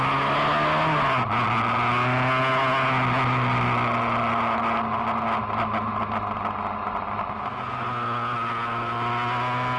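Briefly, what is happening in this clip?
Motorcycle engine heard from an onboard camera.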